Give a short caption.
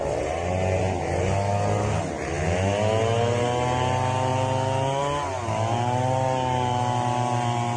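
Large two-stroke 070 chainsaw running at high revs as it rips a mahogany log lengthwise.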